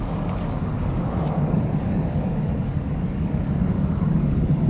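Steady low rumble of jet airliner engines near the runway, holding at an even level with no clear rise or fall.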